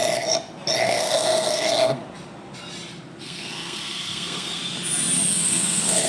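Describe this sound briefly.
Electric power tool running in bursts with a steady whine.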